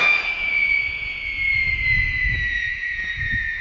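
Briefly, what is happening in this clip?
8 oz whistle rocket launching with a loud rush.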